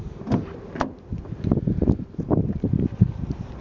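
Driver's door of a Volvo V50 being opened: two sharp clicks about half a second apart, then irregular knocks and rustling as the door swings open.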